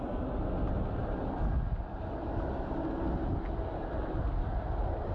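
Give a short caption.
Steady rush of wind on the microphone with tyre and road noise from a bicycle rolling along a paved road.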